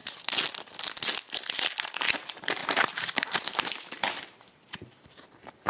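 Foil wrapper of a trading-card pack crinkling and tearing as it is opened by hand. The dense crackling stops about four seconds in, leaving a few light rustles as the cards come out.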